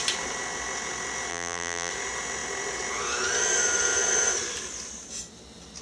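KitchenAid tilt-head stand mixer running with a wire whip in its steel bowl. The motor whine steps up in pitch about three seconds in, then winds down and stops about five seconds in.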